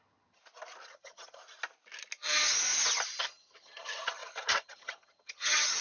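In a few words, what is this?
table saw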